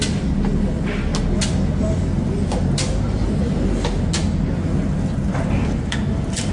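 Steady low machine hum with scattered sharp ticks and taps from hands working at a clay tandoor oven as samsa pastries are pressed onto its inner wall.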